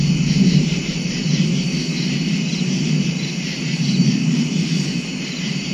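A steady chorus of crickets and other insects chirping, with a faint low rumble underneath.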